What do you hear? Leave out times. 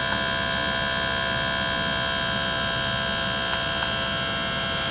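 A small circulating pump and an ultrasonic transducer running in a water tank full of rising bubbles: a steady hum with several high whining tones over a hiss.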